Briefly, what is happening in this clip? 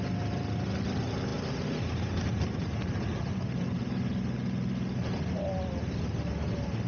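Harley-Davidson Heritage Softail's V-twin running at road speed under heavy wind and road rush.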